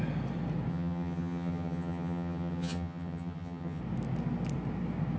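Hands picking through wet oyster flesh for pearls in a ceramic bowl: faint squishy handling with a few small clicks, the sharpest about three seconds in, over a steady low hum.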